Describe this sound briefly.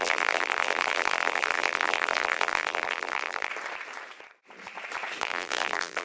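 Audience applauding: a sustained round of clapping.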